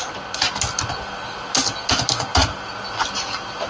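Typing on a computer keyboard: a scatter of short key clicks, with a few louder strokes close together in the middle.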